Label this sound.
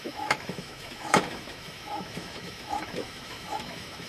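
handling clatter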